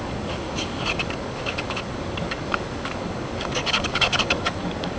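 Steady hiss with scattered crackles and scratches, typical of the worn soundtrack of old archival film, with a denser patch of crackling about three and a half seconds in; it cuts off abruptly shortly before the end.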